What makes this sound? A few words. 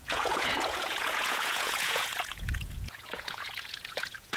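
digging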